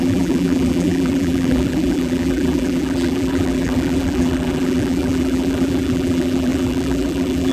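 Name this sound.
diesel locomotive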